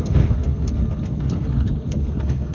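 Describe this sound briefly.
A car driving slowly, heard from inside the cabin: a steady low engine-and-road rumble with frequent rattles and clicks as the tyres run over cobblestones.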